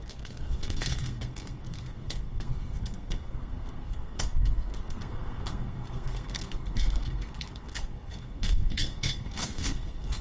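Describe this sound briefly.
Foil trading-card packs crinkling and tearing open as they are handled, with cards flicked and shuffled: an irregular run of clicks and crackles.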